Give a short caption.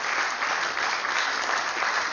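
Audience applauding steadily: dense, sustained clapping from a full hall.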